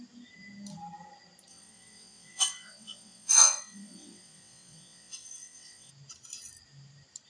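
Eating at the table: small clicks and two sharp clinks of dishware, the second louder, about two and a half and three and a half seconds in.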